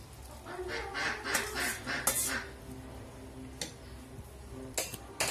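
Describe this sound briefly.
Liquid poured from a steel bowl into a metal cooking pot, with scattered clinks and scrapes of metal on metal from the bowl rim and the ladle.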